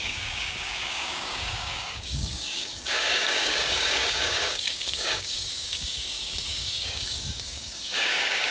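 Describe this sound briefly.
Garden hose spray nozzle hissing as it sprays water onto the soil of potted vegetable plants.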